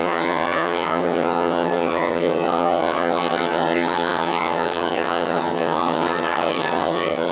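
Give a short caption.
Many people in a crowded church talking over one another at once, a steady loud din of overlapping voices in a commotion, with the echo of a large hall.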